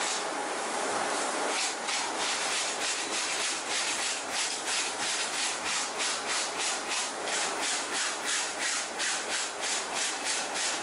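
Hand scrubbing at a stained white shirt with a cleaning tool: a soft rubbing that turns, about one and a half seconds in, into quick regular back-and-forth scrubbing strokes, about three a second.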